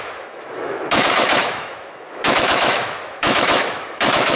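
Norinco AK-47 in 7.62x39 bump-fired with a Slidefire stock: four short rapid bursts of shots, each lasting under a second, with echo dying away between bursts.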